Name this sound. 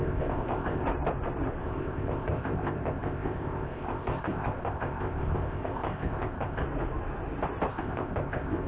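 train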